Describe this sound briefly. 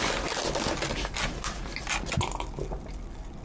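Close-miked chewing of a mouthful of hamburger.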